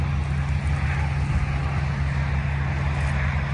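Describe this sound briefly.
Rice combine harvester's engine running steadily: an even, low drone.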